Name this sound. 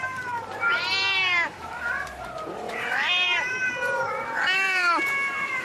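kitten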